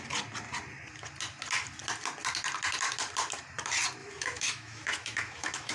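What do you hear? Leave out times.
Steel spoon stirring and scraping against an aluminium pan, mixing flour into an egg-and-milk batter.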